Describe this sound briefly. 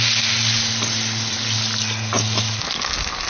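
Beer-battered fish fillets frying in hot oil in a pan over a campfire: a steady sizzle with scattered crackles and pops.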